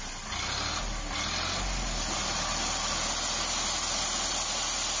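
Sonalika DI 47 RX tractor's three-cylinder diesel engine running steadily under load while its hydraulics raise the tipping trolley. The engine note steps up about half a second in and again near two seconds.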